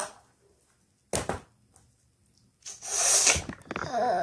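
Two short knocks from handling, then a loud breathy rush, and a girl's wordless voice with a rising and falling pitch near the end.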